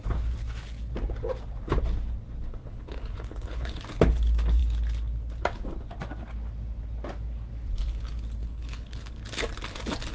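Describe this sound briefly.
Foil trading-card pack wrappers crinkling and being torn open, with clicks and rustling from handling the cards and their cardboard box.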